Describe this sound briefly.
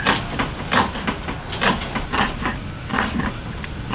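Kitchen knife chopping through green leaves onto a wooden chopping board.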